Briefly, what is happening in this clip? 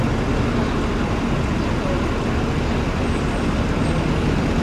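2012 New Flyer C40LF CNG city bus pulling away from a stop.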